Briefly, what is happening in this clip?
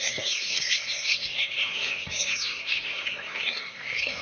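Several caged cucak hijau (greater green leafbirds) singing at once: a dense, unbroken chatter of fast trills, whistles and quick rising and falling notes.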